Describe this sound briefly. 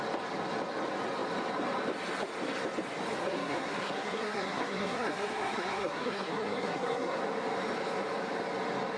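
Train noise from just behind the Bulleid Light Pacific steam locomotive 34046: steady running and rail noise with a hum.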